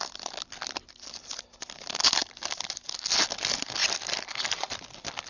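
Foil trading-card pack wrapper crinkling and crackling as it is handled and torn open by hand: a dense, continuous run of fine crackles.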